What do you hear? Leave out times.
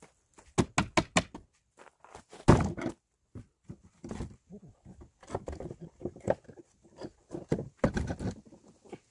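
Work boots stepping up and down on wooden porch steps, with irregular thuds and knocks from the treads and boards.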